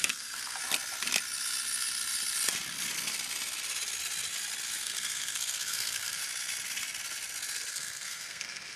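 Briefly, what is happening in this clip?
Battery-powered Thomas TrackMaster toy engine running on plastic track, its small motor and gears whirring with a rattling, ratchet-like chatter.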